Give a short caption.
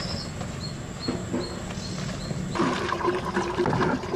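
Outdoor ambience with a bird repeating short high chirps at a regular pace over a steady high thin tone.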